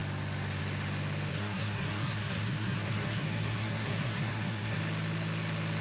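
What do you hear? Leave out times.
BVP-1 (BMP-1) infantry fighting vehicle's UTD-20 V6 diesel engine running as the vehicle drives, heard from on top of the hull.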